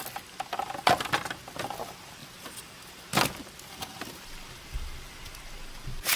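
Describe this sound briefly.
Long-handled machete striking green bamboo culms: irregular sharp chops and cracks as the bamboo is notched and split.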